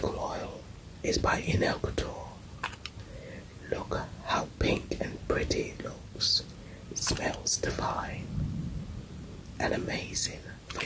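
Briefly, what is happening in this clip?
A woman whispering softly close to the microphone in short breathy phrases, with a few small clicks and taps between them.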